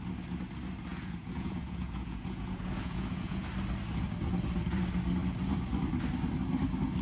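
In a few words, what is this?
race car engine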